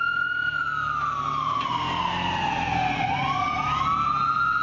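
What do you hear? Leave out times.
A Pierce Arrow XT fire engine's diesel engine rumbling as it pulls out.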